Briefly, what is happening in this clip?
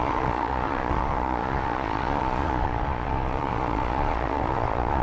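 Wind rushing over the microphone while riding a bicycle: a steady low rumble with a constant faint whine running through it.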